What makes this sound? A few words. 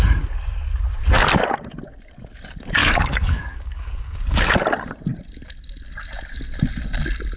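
water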